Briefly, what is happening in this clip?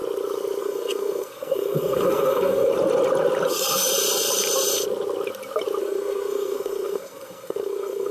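Scuba breathing heard underwater through a regulator.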